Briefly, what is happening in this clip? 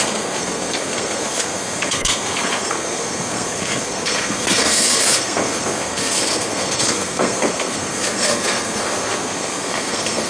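Scattered light clicks and rustles, with a few sharper knocks, from air-conditioner piping and hoses being handled by hand, over a steady hiss.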